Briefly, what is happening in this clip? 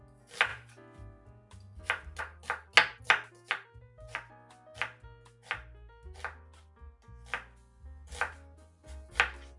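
Kitchen knife slicing an onion on a wooden cutting board: a series of sharp, irregular knocks of the blade meeting the board.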